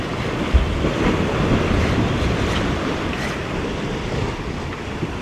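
Sea waves breaking and washing over shoreline rocks, with wind rumbling on the microphone from about half a second in.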